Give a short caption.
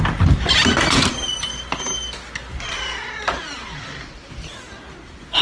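Handling noise from a handheld camera being moved about.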